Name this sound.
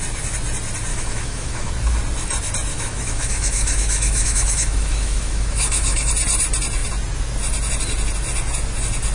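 marker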